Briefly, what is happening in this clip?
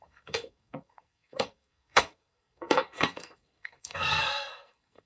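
Drinking water from a small plastic bottle: a scatter of short clicks and gulps.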